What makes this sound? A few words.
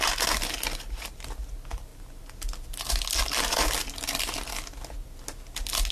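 card pack wrapper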